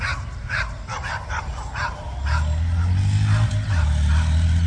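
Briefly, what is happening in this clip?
A dog barks repeatedly.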